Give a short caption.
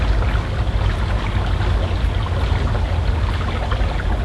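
Small creek flowing and trickling steadily.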